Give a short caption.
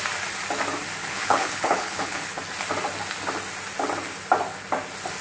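Sliced onions and curry leaves sizzling in hot oil in a kadai.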